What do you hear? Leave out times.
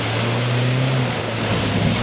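Chevrolet Niva's engine revving hard under load, its pitch rising and falling with the throttle, while the tyres churn and spray through slushy snow.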